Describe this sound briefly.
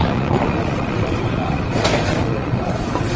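Butcher's cleaver chopping goat meat and bone on a wooden log block.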